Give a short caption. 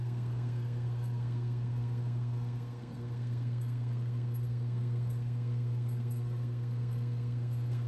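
Loud, steady low hum of kitchen machinery, with fainter steady tones above it.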